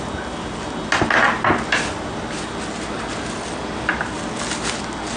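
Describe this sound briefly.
Plastic cling wrap crinkling and rustling in short, scattered bursts as hands roll it tightly around a pastry-wrapped roast on a wooden cutting board.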